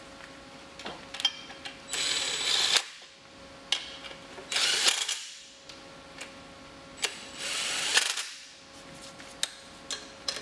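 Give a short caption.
DeWalt cordless drill running in several short bursts as it drives the bell housing bolts home, each run stopping abruptly. Clicks and knocks of the bolts and tool being handled come in between.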